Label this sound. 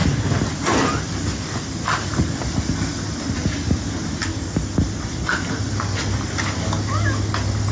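Nerf blaster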